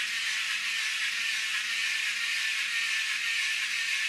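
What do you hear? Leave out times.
Suction-cup wall-climbing toy running as it climbs a window: its small electric motor drives two little pumps that pull suction into the cups, giving a steady high whir.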